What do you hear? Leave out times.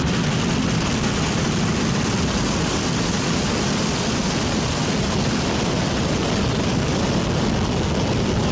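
A run of sharp clicks over a low hum.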